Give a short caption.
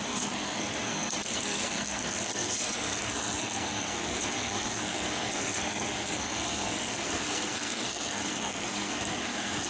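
Diluted liquid fertilizer poured from a jug onto potted alyssum plants, splashing on the leaves and soil.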